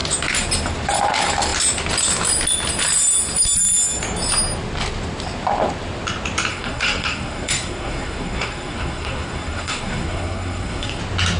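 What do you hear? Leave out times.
Small metal clamp and bolt hardware clinking and rattling as a plastic safety guard is fitted to an aluminium brush-cutter shaft, with scattered knocks and handling noise. One sharp click late on is the loudest sound.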